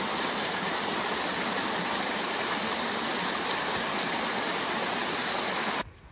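Shallow creek rushing over rocks, a steady loud flow of water that cuts off suddenly near the end.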